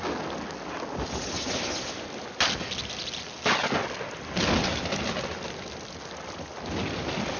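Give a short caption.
Heavy downpour of rain in a storm.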